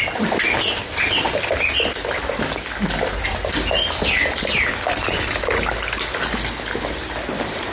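Birds chirping in short calls, some sliding down in pitch, with a few faint clicks and knocks.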